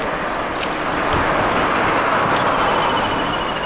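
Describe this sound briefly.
Road traffic passing.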